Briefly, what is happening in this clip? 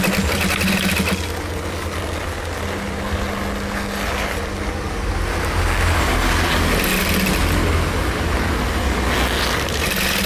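Industrial sewing machine with an under-table motor humming and stitching a cowhide leather jacket, with the leather rustling as it is turned and fed.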